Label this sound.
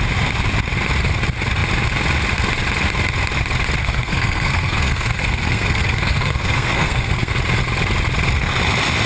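helicopter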